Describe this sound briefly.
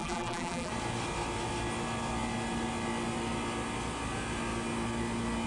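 Soft-serve ice cream machine running as ice cream is dispensed into a cone.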